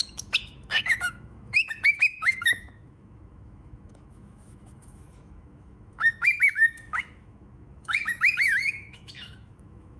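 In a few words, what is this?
cockatiel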